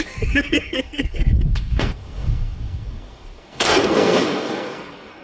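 A single shot from a .45-70 derringer, fired about three and a half seconds in, followed by a long echo that fades over about two seconds.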